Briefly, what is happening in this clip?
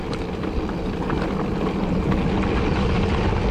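Steady wind buffeting the microphone of a moving mountain bike, with a low rumble from the bike rolling over rough dirt trail.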